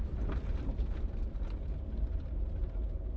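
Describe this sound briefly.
Interior noise of a Jeep rolling along: a steady low engine and road rumble with scattered light ticks.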